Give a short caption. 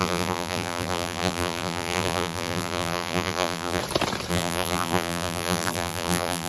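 Campfire cooking in the rain: a wood fire crackling under a grill, with a pan of butter sizzling and rain pattering.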